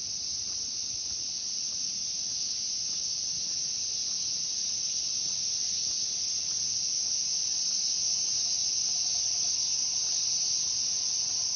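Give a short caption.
A chorus of cicadas buzzing steadily and growing louder.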